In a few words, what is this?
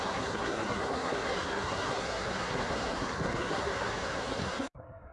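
waterfall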